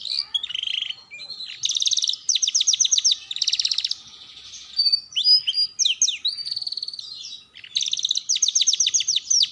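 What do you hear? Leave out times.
Yellow domestic canary singing in phrases of fast trills, chirps and whistled notes, with short pauses between phrases.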